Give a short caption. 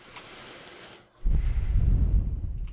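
Computer mouse clicking, in scattered single clicks and short runs.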